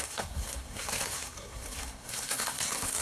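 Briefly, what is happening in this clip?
Crinkling and crunching of a shattered, tape-covered car quarter window as it is pressed and worked loose, the broken glass crackling under the tape in irregular sharp clicks.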